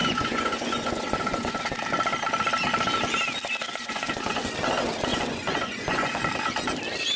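Parade street sound played back at four times speed: horses' hooves on pavement sped up into a rapid, jackhammer-like clatter, with short squeaky high-pitched glides of sped-up voices over it, the loudest about seven seconds in.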